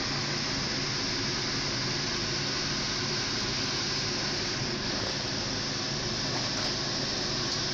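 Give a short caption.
Portobello mushroom caps sizzling on a hot flat-top griddle.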